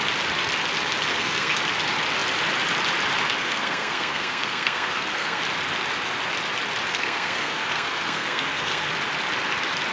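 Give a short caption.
Heavy rain pouring down on a waterlogged street: a steady, dense hiss with scattered drop ticks.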